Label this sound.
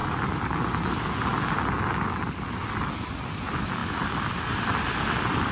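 ocean waves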